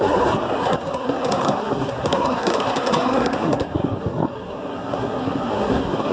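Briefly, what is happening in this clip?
Continuous rumble and rattle of a small vehicle moving over rough ground, mixed with wind buffeting the microphone.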